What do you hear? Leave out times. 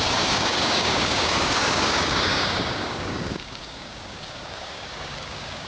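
Small waves washing onto a gravel and pebble beach, with wind on the microphone.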